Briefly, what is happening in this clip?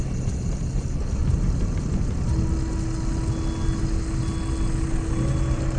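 Heavy armored truck engine running steadily, its sound sitting mostly in the low end.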